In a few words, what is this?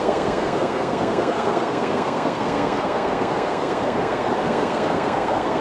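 stream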